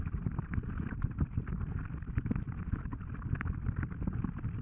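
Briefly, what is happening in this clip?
Surfski paddled hard through open sea.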